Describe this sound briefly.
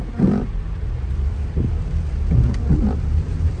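Inside a car driving through heavy rain: a steady low rumble of the car on the wet road under a faint hiss of rain, broken by irregular soft thumps.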